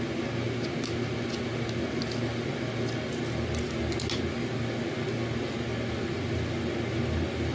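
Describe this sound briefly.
Light clicks and taps of wooden craft sticks being handled and pressed together on a tabletop.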